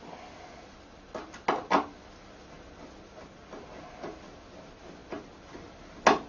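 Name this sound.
screwdriver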